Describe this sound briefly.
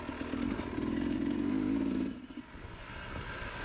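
Dirt bike engine running under way on a trail, its pitch rising and falling with the throttle.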